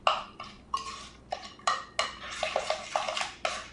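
A utensil stirring a runny oat, egg and milk pie filling in a glass mixing bowl. It clinks and taps against the glass in irregular strokes, about three a second.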